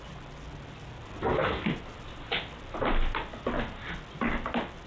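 Kittens scrambling and climbing: a run of soft knocks and scratchy scrabbles, about half a dozen, grouped between about one and a half and five seconds in, the loudest knock near the middle.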